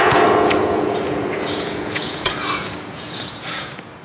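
Outdoor basketball hoop's metal rim and backboard slammed by a dunk: a loud clang, then the hoop ringing on and slowly dying away over about three seconds. A basketball bounces on the court just after the slam, and there is another sharp knock about two and a half seconds in.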